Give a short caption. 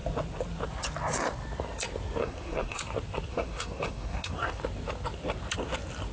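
Close-miked chewing and biting of grilled squid and seaweed.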